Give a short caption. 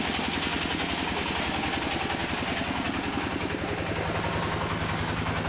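Engine-driven concrete mixer running steadily, its engine chugging at an even, rapid beat.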